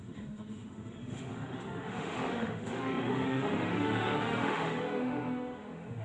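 A motor vehicle's engine running close by. It swells from about one and a half seconds in, is loudest in the middle and cuts off shortly before the end. Voices are heard around it.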